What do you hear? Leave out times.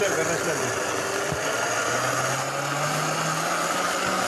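Countertop blender running, blending a thick pancake batter of oats, banana and almond milk.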